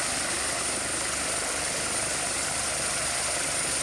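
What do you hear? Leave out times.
Eurocopter EC145 helicopter running on the ground before takeoff, with a loud, steady blend of rotor noise and a high, thin turbine whine from its twin turboshaft engines.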